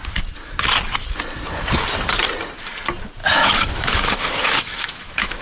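Metal climbing hardware (carabiners and gear on a harness) clinking and jangling, with several sharp metallic clicks and short scraping, rustling bursts.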